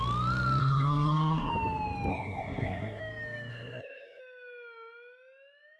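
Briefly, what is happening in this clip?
A siren wailing: one slow rise, a long slow fall.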